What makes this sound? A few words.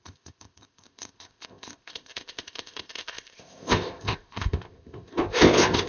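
fingernail tapping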